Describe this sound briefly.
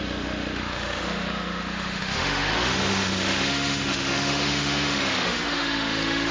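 Gas-powered string trimmer running and cutting grass, its engine speed rising and falling again and again as the throttle is worked.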